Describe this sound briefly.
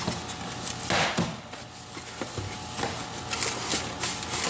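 Thin plastic bag crinkling and rustling as a clear plastic food tray is slid into it and handled, with a few sharp knocks of the tray against the countertop. A steady hum runs underneath.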